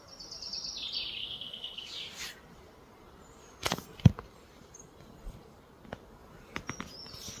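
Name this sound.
bird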